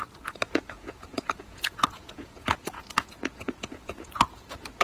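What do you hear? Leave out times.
Close-up crunching and chewing of school chalk: a dense run of sharp, crackling crunches as the chalk is bitten off and broken up between the teeth, mixed with wet mouth sounds.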